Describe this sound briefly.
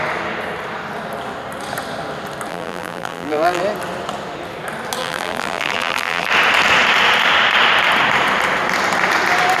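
Table tennis ball clicking against paddles and the table during rallies, with voices in a large hall.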